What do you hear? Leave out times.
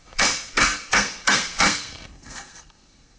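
Five quick hammer blows on a steel sheet-metal strip clamped in a bench vise, forming a patch panel into a curve. Each strike is sharp, with a short metallic ring.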